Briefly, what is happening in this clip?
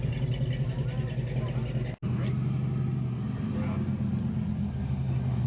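A car engine idling with a low, steady rumble, with voices in the background.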